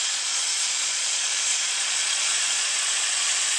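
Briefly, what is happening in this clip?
Handheld angle grinder with an abrasive disc grinding a steel knife blade made from a chainsaw bar.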